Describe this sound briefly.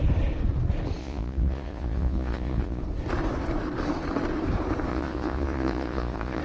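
Bicycle rolling steadily on a gravel road: continuous tyre noise with a steady hum, and wind rumbling on the microphone.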